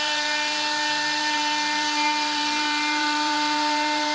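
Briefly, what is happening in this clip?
CNC wood router spindle running with a steady whine while its cutter faces (surfaces) the top of a round wooden log slice, with a steady cutting hiss.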